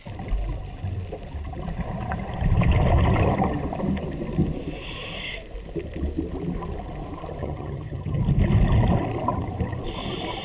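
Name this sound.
scuba bubbles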